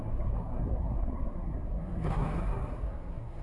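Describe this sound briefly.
Vehicle on the road: a steady low rumble of engine and road noise.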